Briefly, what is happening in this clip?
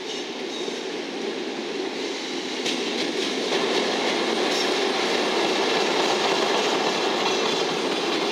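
Empty Chiki rail-carrier flat wagons of a freight train rolling past behind an EF65 electric locomotive.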